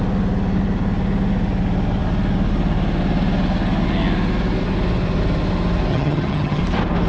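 An engine running steadily at a constant speed, an even low drone.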